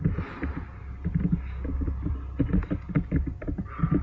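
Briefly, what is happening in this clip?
Computer keyboard typing: a quick, uneven run of key clicks over a low rumble.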